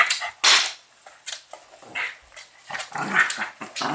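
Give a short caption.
Two dogs, a cocker spaniel and a West Highland white terrier, play-fighting: bursts of growling on and off, with a few sharp, louder barks standing out.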